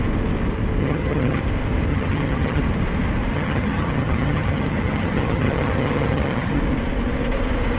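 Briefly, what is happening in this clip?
Mountain bike ride: steady rushing wind and rolling noise on the microphone, with a faint steady hum running through it.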